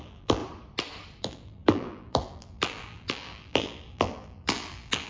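Tap shoes' metal taps striking a wooden floor in a steady rhythm, about two taps a second, each with a short ring of room echo.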